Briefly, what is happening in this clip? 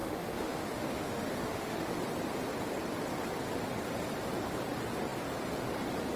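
Steady, unbroken rush of flowing water.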